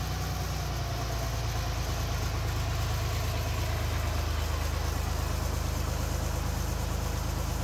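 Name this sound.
diesel engine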